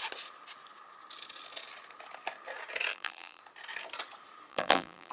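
Paper scrap being cut by hand: a run of short crisp cutting and rustling sounds. A sharper tap comes near the end.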